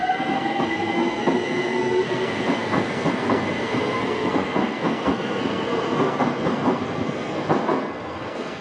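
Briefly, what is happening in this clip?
Class 378 Electrostar electric multiple unit pulling out, its electric drive giving a whine that rises in pitch as it gathers speed.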